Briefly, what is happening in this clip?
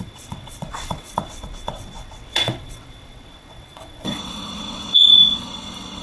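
Knife cutting through a tray of set gur papdi, a run of light scrapes and clicks against the metal tin.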